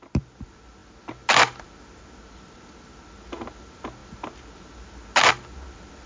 Sound effects > Other
Nikon D750 Shutter Sound
recording in my study room by iPhone 12mini with Nikon D750.
Camera, Shutter